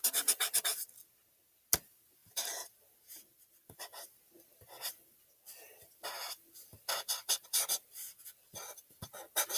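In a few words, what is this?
marker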